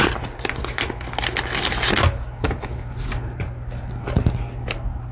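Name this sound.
card pack wrapper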